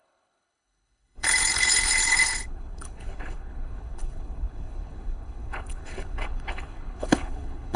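About a second in, a bell rings loudly for roughly a second. Then come softer papery flaps and light taps from a picture book fluttering its pages.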